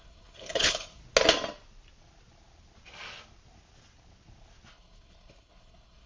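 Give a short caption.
Flames from an old Vulcan Safety Chef fuel canister burning out of control with a faint steady rushing.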